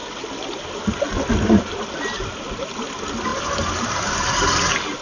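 Creek water trickling and running over rocks, with a few low thumps about one and a half seconds in.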